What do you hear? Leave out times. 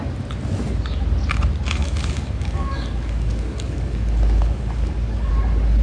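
Plastic wrapping crinkling and light crunching of crusty bread, with scattered small clicks over a steady low rumble and a few faint bird chirps.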